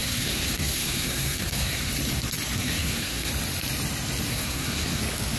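Skewered pomfret fish sizzling faintly over smouldering wood embers, with scattered small crackles and one sharper pop about two and a half seconds in.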